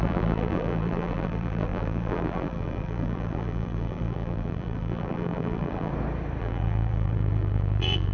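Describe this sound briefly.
Honda H'ness CB350's single-cylinder engine running steadily under way.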